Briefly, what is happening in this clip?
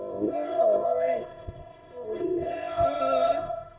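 Korowai chant, sung by voices off-camera.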